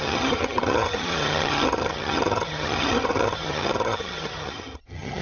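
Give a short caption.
50 cc motorcycle engine running under way, its note rising and falling with the throttle, over a steady rush of wind noise.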